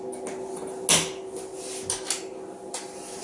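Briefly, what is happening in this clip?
Objects being handled on a wooden work table.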